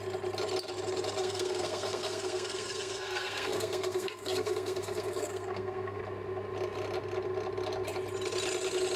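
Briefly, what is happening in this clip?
Bench drill press running, its motor giving a steady hum while the twist bit scrapes through a small metal bracket clamped in locking pliers.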